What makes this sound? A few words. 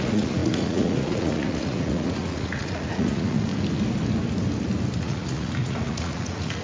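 rain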